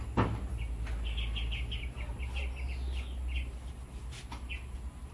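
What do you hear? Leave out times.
Metal cooking pots and a plate being handled, giving a few sharp knocks and clinks.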